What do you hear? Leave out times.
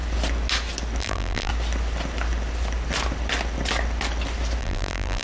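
Tarot cards being shuffled by hand.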